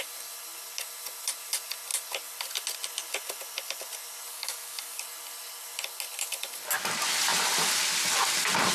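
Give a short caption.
Kitchen knife chopping a jalapeño on a wooden cutting board.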